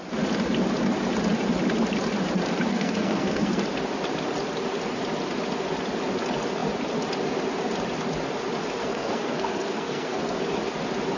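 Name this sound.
stream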